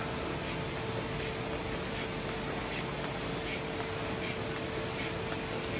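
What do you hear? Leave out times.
High-speed draw-tape plastic bag making machine running: a steady mechanical hiss and hum.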